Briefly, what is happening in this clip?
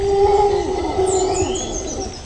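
Rainforest ambience: a steady high insect drone under several bird calls.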